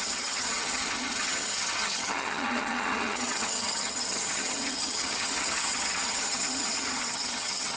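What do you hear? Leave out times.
Wood lathe running with a steady motor hum while a parting tool cuts into the spinning wooden bowl blank, throwing shavings.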